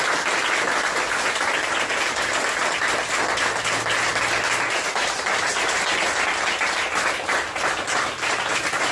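A group of people applauding, many hands clapping together in a steady, dense patter.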